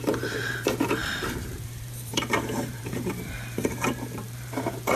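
Light, scattered clicks and taps of Breyer plastic model horses being nudged along a shelf, their hooves and bodies knocking on the surface and against each other, with a sharper knock near the end. A steady low hum sits underneath.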